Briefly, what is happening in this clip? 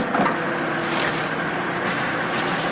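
Flexible aluminium-foil duct crinkling and rustling as it is handled and dragged.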